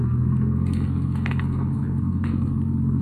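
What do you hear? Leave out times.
Ford backhoe's diesel engine working at steady throttle while it moves a stump and brush, with scattered cracks and snaps.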